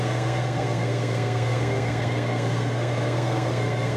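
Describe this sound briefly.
Deutz D 13006 tractor's air-cooled six-cylinder diesel engine running steadily under load, heard from inside the cab.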